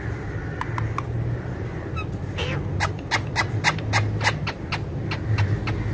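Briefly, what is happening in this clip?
Rose-ringed (Indian ringneck) parakeets calling: short sharp squawks and clicks scattered throughout, with a few rising whistles.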